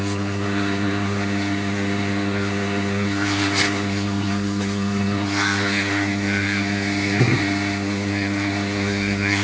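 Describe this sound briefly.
Hot-air soldering station running: a steady low electrical hum with a faint hiss of blown air, as the board is heated to melt the solder.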